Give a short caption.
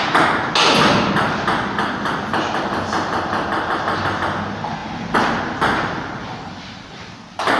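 Table tennis ball being hit back and forth, a series of sharp clicks off the bats and the table, with lighter rapid ticks between the rallies.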